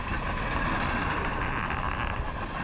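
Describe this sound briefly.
Freight train of covered hopper cars rolling past close by: a steady rumble of steel wheels on rail with a few sharp bangs.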